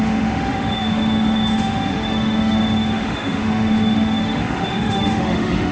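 Steady machine hum: a low drone with a thin, high, steady whine above it, dipping slightly about three seconds in.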